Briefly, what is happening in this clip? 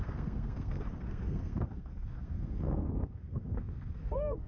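Wind rushing over an action-camera microphone during a fast downhill mountain-bike descent, with the bike knocking and rattling over the trail.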